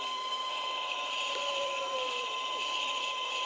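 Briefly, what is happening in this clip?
Tormek sharpening machine running while a bowl gouge held in its jig is honed on the leather honing wheel: a steady, even machine whine.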